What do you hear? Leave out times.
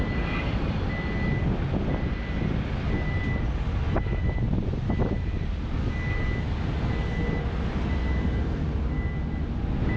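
Heavy diesel engines of a SANY SY500 excavator and dump trucks running under load.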